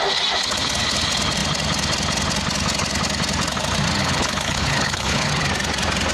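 Diesel engine on a test stand after a repair, starting abruptly about a third of half a second in and then running loud and steady.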